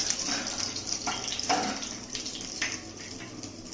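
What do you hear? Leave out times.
Mustard oil sizzling as it heats in a kadai on a gas burner, with a wooden spatula stirring it and knocking against the pan now and then.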